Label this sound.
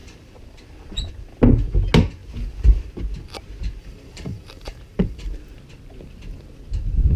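wind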